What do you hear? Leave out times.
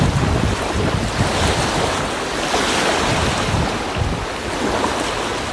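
Small waves lapping and breaking on a pebbly river shore, with a steady wash of wind.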